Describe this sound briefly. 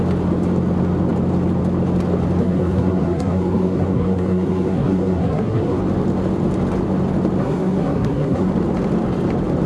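Vehicle engine running at a steady cruise, with a low, even hum and the rumble of tyres on a graded dirt road, heard from inside the cab.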